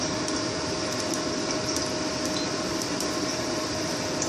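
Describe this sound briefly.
Kitchen exhaust fan running with a steady whir and hum, quite noisy. Over it come three sharp clinks of a utensil against a pan or dish.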